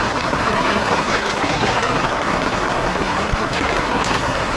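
Steady heavy rain pattering on plastic tarp sheeting, with a few sharper drop ticks in the second half.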